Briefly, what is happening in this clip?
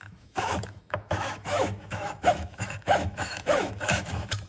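A hobby razor saw cutting through a quarter-inch square wooden strip in a miter box.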